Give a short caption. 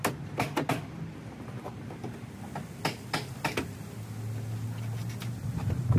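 Sharp plastic clicks and taps, in scattered clusters of two to four, as a screwdriver pries at the plastic push clips holding a Honda CR-V's upper grille cover.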